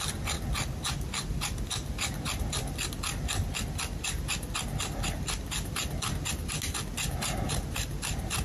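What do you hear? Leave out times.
Hand pin vise drill with a twist bit being turned by the fingers through thin 0.2 mm aluminium sheet.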